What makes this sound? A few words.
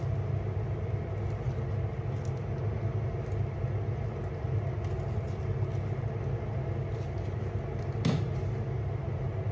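hum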